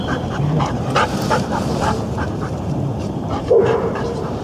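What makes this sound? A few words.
dog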